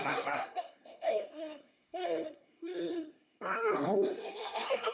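A 14-month-old baby laughing in a string of short, giggly bursts with brief pauses between them.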